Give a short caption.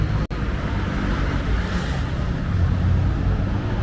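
City street traffic.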